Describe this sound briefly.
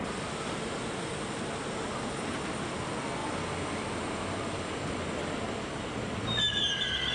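R32 subway train pulling out of an elevated station.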